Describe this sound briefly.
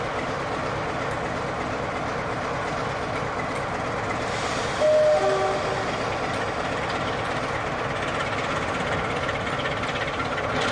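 Diesel locomotive D1842 ticking over at the head of its train of coaches.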